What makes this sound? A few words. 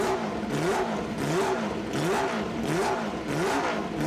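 car engine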